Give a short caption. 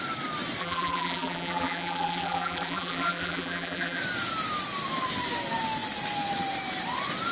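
Muddy flash-flood torrent rushing loudly and steadily, with a siren wailing over it: each wail rises quickly in pitch.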